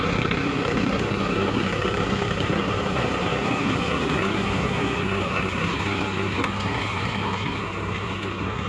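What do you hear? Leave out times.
Swaraj 735 FE tractor's three-cylinder diesel engine running steadily under load as it pulls a rotavator through the soil.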